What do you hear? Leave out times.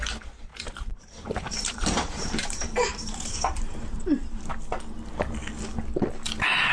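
Close-miked crunching and chewing of crispy fried cutlets coated in a sticky glaze, a run of sharp crackles from bites and chewing.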